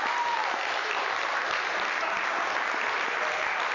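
Audience applauding steadily, with a short rising-and-falling shout over the clapping near the start.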